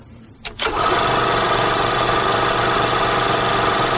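A motor starting: a few sharp clicks in the first second, then a steady mechanical running sound at an even level.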